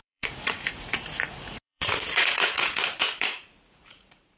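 Folded-paper dragon puppet's jaws clacking shut and its paper crinkling: a run of quick sharp clicks, twice broken by abrupt cuts to silence, fading out near the end.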